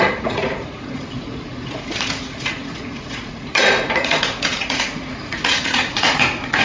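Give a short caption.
Small kitchen knife cutting into a banana stem.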